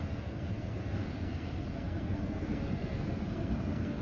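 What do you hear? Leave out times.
Double-stack intermodal freight train's well cars rolling past steadily.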